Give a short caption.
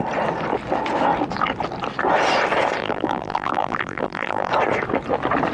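A woman panting and blowing out hard through pursed lips and sniffing, to cool a mouth burning from chili, with small wet mouth clicks and smacks between the breaths.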